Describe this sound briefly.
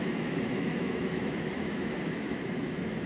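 Subway train pulling out of an underground station, its traction motor whine rising in pitch as it accelerates.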